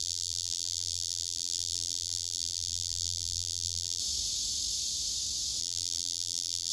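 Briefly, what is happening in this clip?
Cicadas singing in chorus: a dense, steady, high-pitched buzz without breaks.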